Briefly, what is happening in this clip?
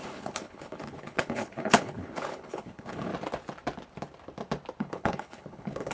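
Cardboard box being opened by hand.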